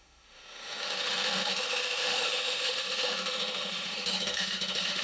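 Wood lathe running: a motor hum and whine that swells in over about a second, runs steadily with a rough, scratchy edge, then stops abruptly at the end.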